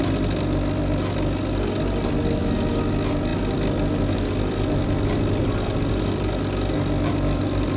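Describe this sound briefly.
Computer fan fitted inside an egg incubator, running with a steady hum.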